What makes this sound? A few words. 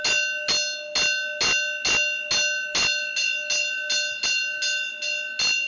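bell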